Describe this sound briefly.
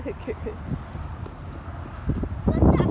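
Low, irregular rumbling on a phone microphone, typical of wind gusts, with a few sharp clicks and scuffs.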